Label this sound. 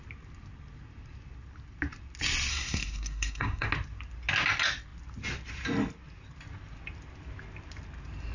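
cookware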